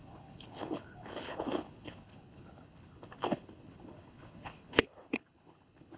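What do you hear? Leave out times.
Close-up eating of spicy instant noodles: slurping the strands off a fork and chewing.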